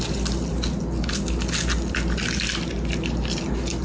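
Water poured slowly from a plastic cup over a cup packed with ice and frozen fruit, with faint, irregular crackling and clicking from the ice as the liquid runs over it.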